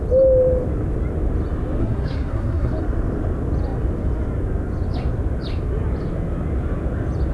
210325 Mourning Dove, calls, urban busy world, roof, 77mel 10am
Morning Dove coos, urban, Toronto. Roof mounted CS-10EM mics.